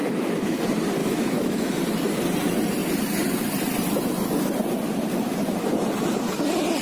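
Steady rush of wind and road noise while riding a motorbike along a road, with no clear engine note standing out.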